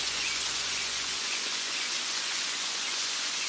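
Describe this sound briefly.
Steady rain falling, an even patter of drops.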